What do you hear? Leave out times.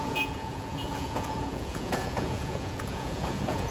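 Electric tram running along street track: a steady rumble of wheels on the rails.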